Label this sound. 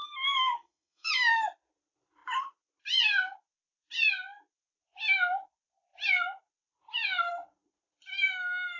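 cat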